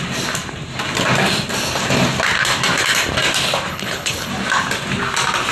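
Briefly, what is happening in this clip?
A long wooden paddle stirring thick, sticky dodol in a large metal pan.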